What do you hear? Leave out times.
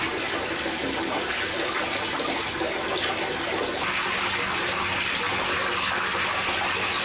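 Hot-spring water pouring steadily from the spout into an open-air rock bath.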